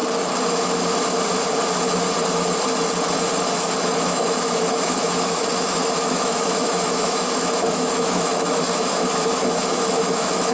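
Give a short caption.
Wind and road noise from a camera mounted on a car's front grille at highway speed, played back sped up so that it becomes a steady, high, machine-like whirring rush with a constant hum.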